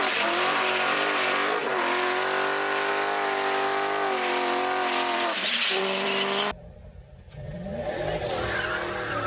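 BMW V8 in a Ford Transit van held at high revs through a burnout, tyres squealing. About six and a half seconds in, the sound cuts to a quieter stretch where the engine revs up again and stays on the throttle.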